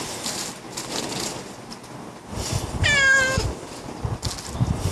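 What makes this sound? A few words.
cat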